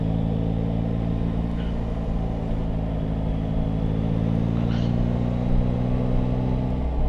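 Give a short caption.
Yamaha Tracer 9 GT's three-cylinder engine running steadily at low road speed, with wind and road rumble on the microphone.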